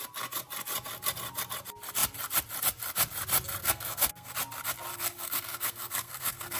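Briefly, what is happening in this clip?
Cabbage being grated on a stainless steel box grater over a wooden cutting board.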